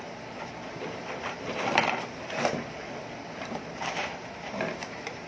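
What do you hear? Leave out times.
German Shepherd puppies eating from plastic bowls on concrete: faint scattered eating noises and knocks of the bowls.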